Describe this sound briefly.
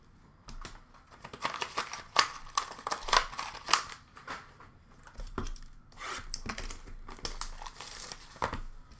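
Trading card pack wrappers being torn open and crinkled, with cards and packs clicking and sliding against each other as they are handled.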